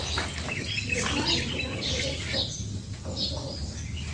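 Fingers scraping and raking through loose potting soil, a dry irregular scratching, with birds chirping in short repeated calls in the background.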